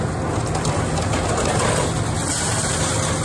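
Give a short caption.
Link-Belt hydraulic excavator's diesel engine running steadily under load as its bucket and thumb tear into a brick building's entrance canopy.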